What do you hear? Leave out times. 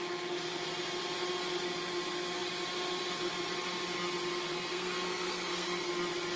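Vitamix 5200 blender motor grinding coarse popcorn cornmeal finer in the dry container.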